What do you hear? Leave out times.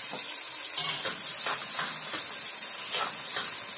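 Chopped red onions sizzling as they fry in hot oil in a large pot, with a utensil stirring them and scraping against the pot several times.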